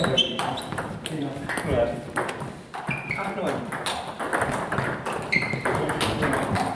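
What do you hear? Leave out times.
Table tennis ball being played in rallies: repeated sharp clicks as the celluloid ball strikes the rubber of the bats and bounces on the table, coming in quick runs with short gaps between points. Voices are heard alongside.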